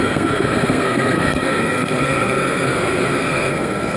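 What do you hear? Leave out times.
Radio-controlled Liebherr LTM 1090 scale model crane running with a steady engine-like drone as it holds and hoists a model tug.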